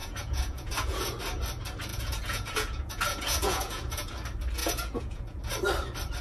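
A dip station rubbing, creaking and clicking while a person does weighted dips on it, with a louder sound about once a second as the reps go. A low steady hum runs underneath.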